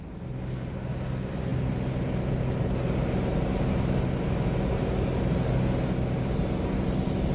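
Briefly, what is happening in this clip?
A small high-wing propeller plane's engine at takeoff power, heard from inside the cabin as a steady, loud drone while the plane rolls, lifts off and climbs.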